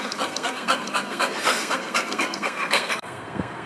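A dog panting quickly and rhythmically, about five breaths a second, cutting off suddenly about three seconds in.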